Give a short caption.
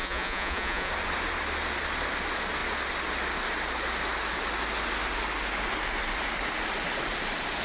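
Shallow river rushing over stony riffles: a steady, unbroken rush of water.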